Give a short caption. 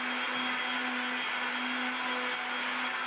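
Corded handheld electric sander running steadily as it sands wooden floorboards: an even motor hum at one constant pitch over a steady hiss of the pad on the wood.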